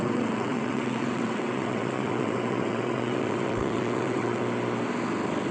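Tivoli Audio iPAL portable radio's speaker giving out a steady hiss of static with a low hum underneath as its tuning dial is turned between stations.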